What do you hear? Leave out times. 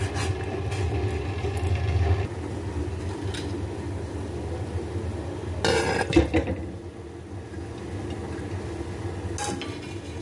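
A spoon stirring spices frying in oil in a stainless steel pot.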